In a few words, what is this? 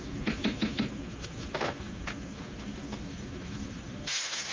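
spray hiss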